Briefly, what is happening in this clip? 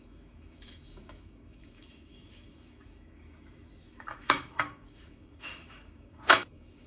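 Kitchen knife slicing raw chicken breast on a plastic cutting board: faint scrapes and soft taps.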